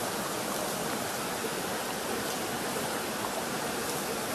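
Steady, even rush of a shallow river flowing.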